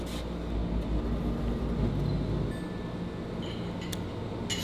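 Steady low machinery rumble and hum. Near the end a brighter, busier sound with several high tones cuts in suddenly.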